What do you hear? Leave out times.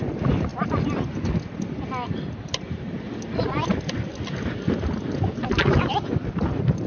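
Small metal battery-terminal hardware (bolts and washers) being handled and fitted.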